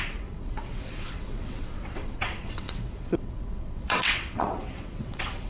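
Snooker balls clicking: the cue tip striking the cue ball and the cue ball hitting object balls as a red and then the black are potted. The loudest is a sharp double click about three and a half seconds in.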